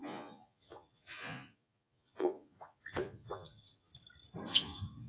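Wet, dye-soaked block of homemade gym chalk being handled over a glass bowl: a series of short squishes and drips, with one sharper click a little before the end.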